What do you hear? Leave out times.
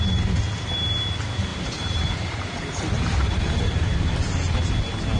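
Street noise of vehicles running and a low rumbling, with indistinct voices in the background and a faint steady high-pitched whine.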